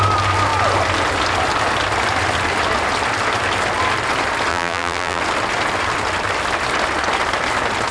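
Crowd applauding, a steady dense clapping that holds at an even level throughout.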